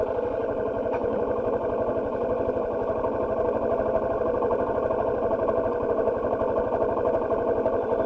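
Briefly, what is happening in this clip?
Freshly overhauled motorcycle engine running steadily at low revs, idling for much of the time.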